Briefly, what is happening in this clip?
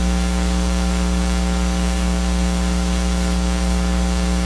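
Steady electrical mains hum at about 60 Hz with a buzzy stack of overtones, unchanging throughout. No other sound comes through it.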